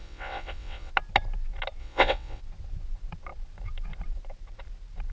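Irregular light clicks, taps and short scrapes of fingers and metal parts, as the fuel quantity valve's mounting bolts are threaded in by hand deep in the engine bay, over a low steady rumble.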